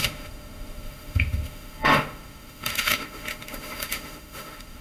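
Soft wet dabbing and squishing of a silicone pastry brush spreading liquid sauce over rolled pastry on a baking tray, with one sharper, louder tap about two seconds in.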